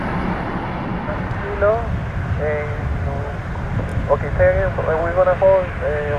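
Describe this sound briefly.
Twin-engine jet airliner taking off.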